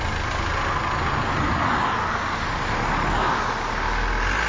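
Steady road traffic noise from a dual carriageway, with a van's engine running close by as a low, steady hum.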